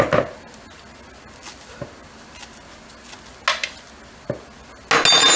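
Kitchen utensils handled on a cutting board: a metal spoon and a plastic mixing bowl give a few scattered knocks and clinks, then a loud clatter with a ringing metallic clink about four and a half seconds in as the spoon is put down on the wooden counter.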